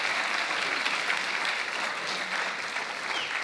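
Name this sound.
audience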